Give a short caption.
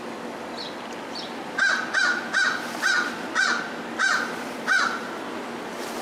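Outdoor birdsong.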